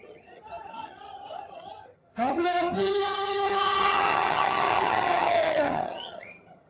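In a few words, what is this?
shouting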